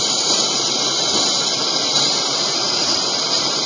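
Oxy-fuel brazing torch, burning kitchen gas with oxygen, hissing steadily as its flame heats a copper pipe joint on a refrigerator's refrigerant circuit.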